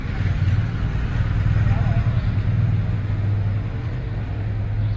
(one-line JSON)
{"title": "鹽埕區光明里, Kaoshiung City - The plaza at night", "date": "2014-05-13 20:57:00", "description": "The plaza at night, Traffic Sound, Birds singing", "latitude": "22.62", "longitude": "120.28", "altitude": "11", "timezone": "Asia/Taipei"}